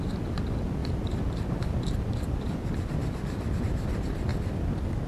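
Toothbrush bristles scrubbing dust out of an Asus K53 laptop's plastic cooling-fan housing: a quick, irregular run of light scratchy ticks over a steady low rumble.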